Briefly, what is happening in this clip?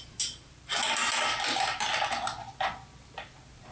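Metal shaft guard of a C+100 centrifugal pump being slid over the shaft and onto the pump housing.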